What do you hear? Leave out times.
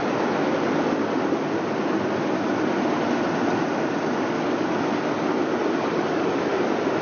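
Manual walk-behind push sweeper at work on rough concrete: its wheel-driven disc side brushes and main brush scrub the surface with a loud, steady noise.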